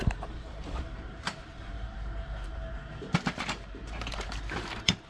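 Hand tools clinking and knocking against each other as a hand rummages through a bin of them and lifts a hammer. A few single knocks come first, then a busier run of clatter in the second half.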